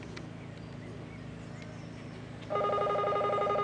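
An electric bell rings once for about a second, near the end, starting and stopping abruptly: the show-jumping start bell telling the rider to begin the round. A steady low hum runs underneath.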